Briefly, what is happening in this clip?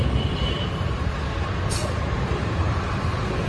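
Steady low rumble of background noise.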